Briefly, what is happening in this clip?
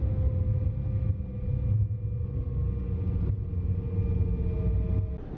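Jet airliner landing rollout heard from inside the cabin: a loud, steady rumble of the wheels and engines, with a faint tone slowly falling in pitch as the plane slows.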